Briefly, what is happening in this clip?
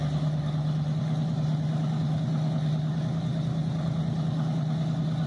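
Chevrolet 327 small-block V8 in a 1929 Ford Model A roadster truck firing up, running on a freshly fitted 50,000-volt ignition coil.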